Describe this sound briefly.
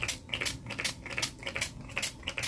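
Fine-mist pump bottle of Mario Badescu facial spray pumped over and over in quick succession.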